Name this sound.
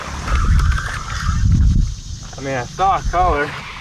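microphone rumble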